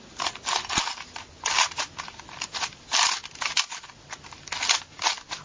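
Crazy 3x3x3 Plus Venus twisty puzzle being turned by hand through a sune: a run of short plastic clicks and clacks as the faces turn, at an uneven pace, the sharpest about a second in.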